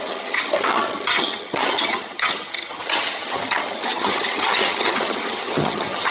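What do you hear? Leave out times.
FLATWRAP Joyner X newspaper film-wrapping machine at work while newspapers are handled and fed into its metal feed tray: irregular clicks and clacks of the mechanism and tray, mixed with rustling paper.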